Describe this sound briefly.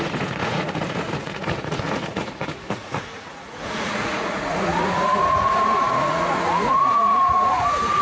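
Pyrotechnic castillo (fireworks tower) burning: a steady loud hiss of spark fountains and wheels.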